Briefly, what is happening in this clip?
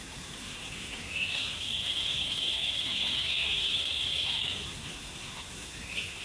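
Wood ducks calling.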